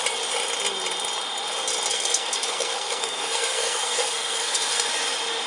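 Stainless-steel colloid mill running steadily with a constant high whine, with scattered rattling clicks as coffee beans fed in with oil are ground into paste.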